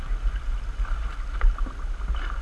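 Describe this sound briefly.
Canoe paddling: paddle strokes dipping and pulling through river water, with water splashing and lapping around the canoe over a steady low rumble. A few short sharp knocks stand out.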